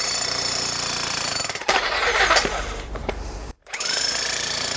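Full Boar 1500W 32J SDS Max demolition hammer with a clay spade bit, hammering steadily down into soil and a tree root. It stops briefly just before four seconds in, then starts again.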